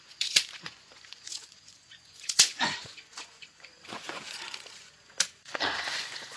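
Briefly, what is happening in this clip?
Dry sticks and leaf litter being handled: rustling with several sharp cracks.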